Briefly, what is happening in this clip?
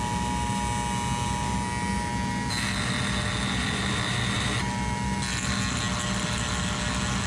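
Handheld rotary tool running continuously, its bit grinding against a small workpiece.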